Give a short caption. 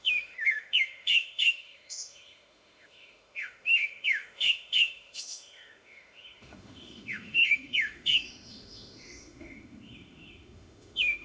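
Grey-backed thrush singing.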